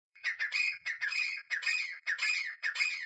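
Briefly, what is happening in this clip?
Grey francolin calling.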